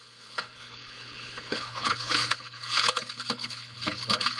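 Handling noise on a wooden subwoofer enclosure: scattered knocks, taps and scrapes over a steady low hum.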